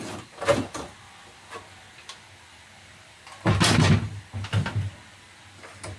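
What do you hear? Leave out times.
Plastic casing and mechanism of a CNY portable embroidery machine being handled by hand during disassembly: scattered clicks, knocks and rattles.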